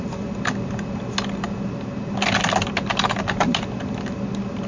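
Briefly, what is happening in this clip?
Typing on a computer keyboard.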